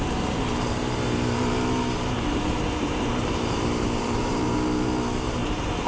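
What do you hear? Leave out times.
Husqvarna FE 350's single-cylinder four-stroke engine running at a steady cruise.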